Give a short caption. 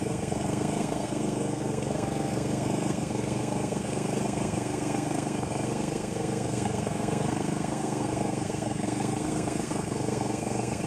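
Engine running steadily at one constant speed, a loud even drone with no rise or fall.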